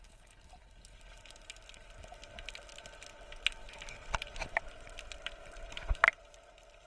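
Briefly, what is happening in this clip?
Underwater sound picked up by an action camera in its waterproof case: muffled water noise with many scattered sharp clicks and crackles, over a faint steady hum.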